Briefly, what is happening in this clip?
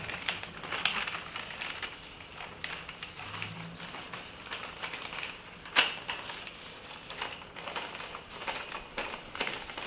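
Steady high-pitched chirping of insects.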